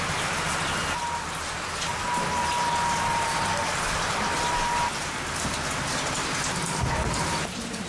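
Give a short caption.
Steady rain falling, an even hiss of drops with no break.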